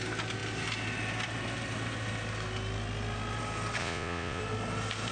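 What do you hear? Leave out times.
Excavator-mounted flail mulching head running as it chews through grass and brush: a steady machine hum under a whine that wavers slightly in pitch, with scattered sharp cracks of cut material striking the head.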